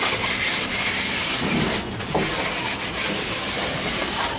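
Wooden-framed canvases scraping and rubbing against one another as they are slid through a tightly packed rack, with a few knocks of frame against frame.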